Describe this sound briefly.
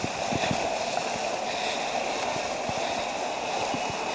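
Floodwater rushing and splashing as vehicles drive through a flooded road.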